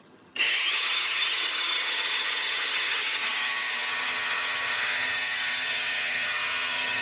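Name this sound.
angle grinder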